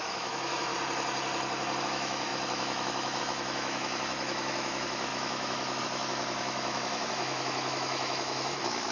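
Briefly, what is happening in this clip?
John Deere 4755's six-cylinder diesel engine running steadily while pulling a five-furrow plough.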